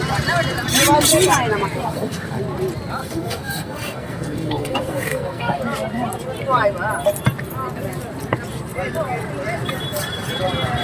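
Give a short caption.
Voices of people talking, not clearly worded, over a low steady rumble.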